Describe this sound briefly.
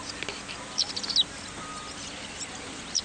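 Lesser short-toed lark singing: scattered short chirps and quick trills, faint, over a steady low hum.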